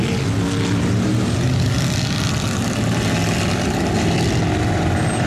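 Lifted pickup mud truck's engine running steadily under load as it drives through a deep mud pit.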